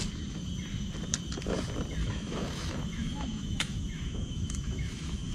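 Forest ambience: a low rumble with a steady high-pitched hum, repeated soft chirps about once a second and a few sharp clicks.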